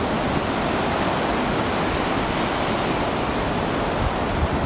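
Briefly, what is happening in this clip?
Steady roar of ocean surf breaking along a sandy beach.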